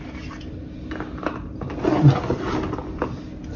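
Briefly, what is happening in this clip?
Spoons and bowls clinking at a meal table: scattered light taps and clicks of cutlery against dishes.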